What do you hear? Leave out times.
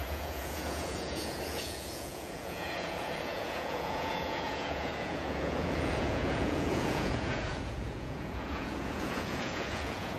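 Freight train rolling past at close range, its autorack and intermodal cars passing in a loud, continuous rumble of steel wheels on rail.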